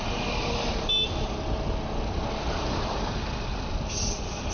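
Steady rumble of wind and road noise from riding a scooter in traffic, with a brief high horn toot about a second in and a hiss near the end.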